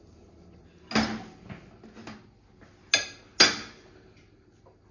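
Kitchenware clattering as food is served: a metal serving spoon, a large pot and china plates knocking together, with one sharp knock about a second in, a couple of lighter ones, and two louder knocks a little after three seconds.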